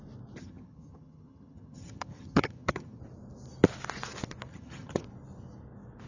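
Handling noise from a phone being moved and set in place: a few sharp knocks, about two and a half seconds in and again a little after four, with brief rustling between them, over a faint steady low hum.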